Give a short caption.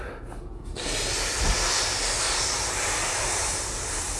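Deep breathing close to a clip-on microphone during a core exercise.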